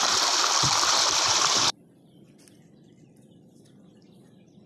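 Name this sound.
rain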